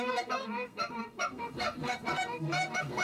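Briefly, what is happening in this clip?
A flock of geese honking, many rapid calls overlapping in a near-continuous chorus with a few short pauses.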